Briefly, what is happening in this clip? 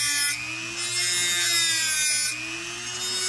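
Dremel rotary tool with a cutoff disc cutting through a slot car motor's armature shaft.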